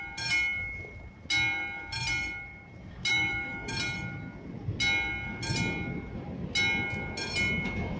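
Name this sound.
crossing bell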